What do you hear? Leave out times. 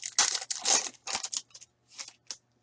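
Trading-card pack wrappers being torn open and crinkled in two spells.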